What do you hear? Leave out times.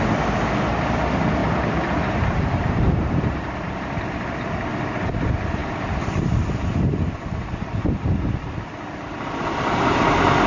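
Scania fire engine pulling away, its diesel engine running under load.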